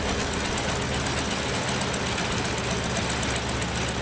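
Stinson L-1's nine-cylinder Lycoming R-680 radial engine running steadily, now fitted with an overhauled magneto.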